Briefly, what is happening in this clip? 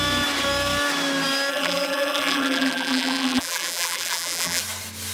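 A metal scraper blade rasping along a painted wooden drawer.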